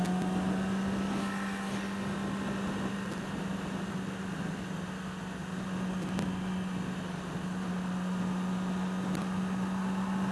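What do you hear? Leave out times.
Sport motorcycle engine running steadily at highway speed under rushing wind.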